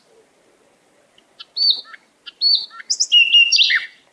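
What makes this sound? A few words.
songbird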